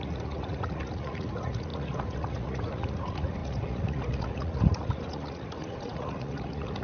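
Steady, low outdoor rumble and noise, broken by one short thump about five seconds in.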